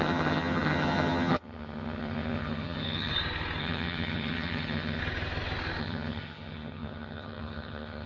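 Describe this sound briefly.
John Deere 5055D tractor's three-cylinder diesel running steadily while driving a John Deere 348 square baler through hay.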